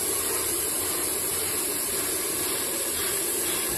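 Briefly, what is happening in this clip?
Small steam tank locomotive standing with steam hissing steadily.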